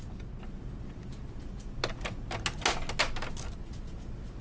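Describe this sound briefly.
Plastic fan shroud being unclipped and lifted out of an HP Z800 workstation case.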